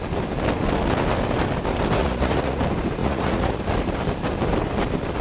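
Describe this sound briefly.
Wind rushing over the microphone at the open window of a moving passenger train, over the steady running noise of the train on the track.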